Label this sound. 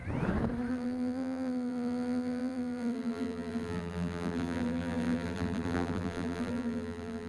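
tricopter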